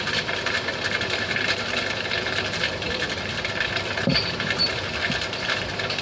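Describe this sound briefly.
Plastic calculator hard cover being handled and slid onto a Casio fx-570VN PLUS.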